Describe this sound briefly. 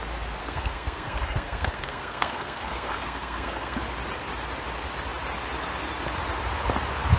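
Footsteps of a person walking through dry grass and along a dirt and gravel road shoulder, with scattered sharper clicks of steps on stones.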